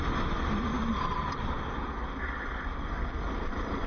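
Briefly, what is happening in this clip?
Racing go-kart engine heard from onboard at full pace, its note climbing slowly along the straights and falling away as the kart slows for corners, with two dips in level.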